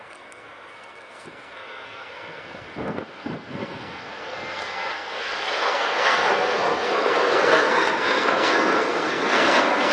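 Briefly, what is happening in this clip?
Jet engine noise from an Airbus A380's four Rolls-Royce Trent 970 turbofans as the airliner moves along the runway.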